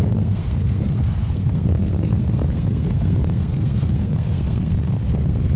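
Loud, steady low rumble throughout, with faint irregular tapping over it from a Japanese pygmy woodpecker chiselling out its nest hole in dead wood.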